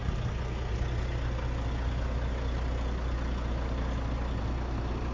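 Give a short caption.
John Deere 210C tractor loader's diesel engine idling steadily.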